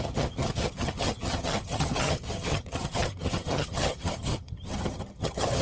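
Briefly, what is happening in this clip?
Metal snow shovel blade crunching and scraping into crusty, granular ice and snow in quick, rough repeated strokes.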